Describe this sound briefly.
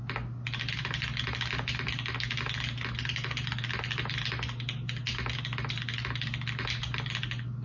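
Typing on a Forever65 custom mechanical keyboard with lubed Hyperglide Black linear switches on a carbon fibre plate and GMK keycaps.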